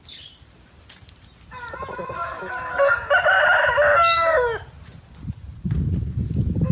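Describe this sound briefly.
Aseel roosters crowing again and again, about five long crows with pauses between.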